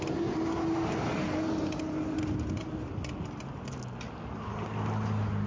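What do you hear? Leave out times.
Street traffic: cars passing on a busy road.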